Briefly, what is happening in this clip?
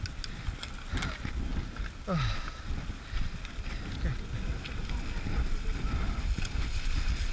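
Mountain bike setting off down a dirt trail.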